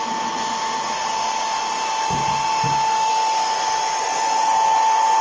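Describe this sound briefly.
Handheld electric hair dryer running steadily, a constant whine over rushing air, with a few light knocks now and then.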